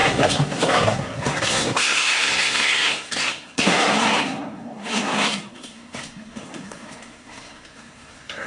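Rummaging through a cardboard shipping box: cardboard rustling and scraping, with small clinks and knocks as items inside are moved. The rustling is loudest in the first half and gives way to quieter scattered clicks.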